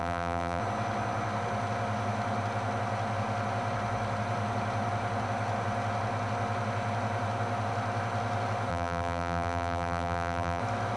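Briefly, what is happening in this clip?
Bridgeport milling machine, retrofitted for CNC, running steadily: a constant low hum from the VFD-driven spindle motor with a steady higher whine over it.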